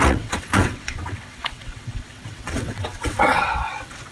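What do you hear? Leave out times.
Scattered clicks and knocks as the sheet-metal panel of an outdoor AC condenser unit is worked open by hand.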